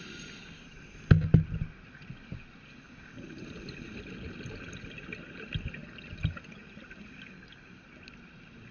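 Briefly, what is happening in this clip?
Scuba diver breathing through a regulator, heard through an underwater camera housing.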